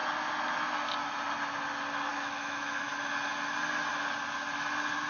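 Radio-controlled Liebherr R 960 SME model excavator running as it digs soil: a steady mechanical hum holding one constant low tone.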